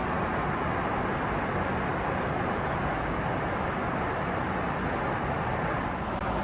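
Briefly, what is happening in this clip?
Steady in-flight cabin noise of a Boeing 777-300ER: an even rush of airflow and engine noise.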